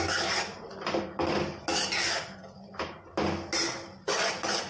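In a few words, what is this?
spoon stirring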